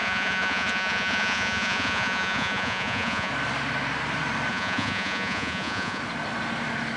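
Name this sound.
tractor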